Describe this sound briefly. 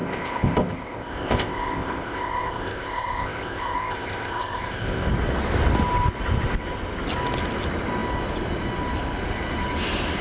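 Diesel locomotives of a freight train approaching, their engine rumble growing steadily louder. A faint steady high tone sounds through it.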